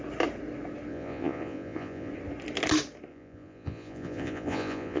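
Handling noise from a plastic multimeter in its soft plastic holster: light rubbing and small knocks, with one sharp plastic click about three seconds in.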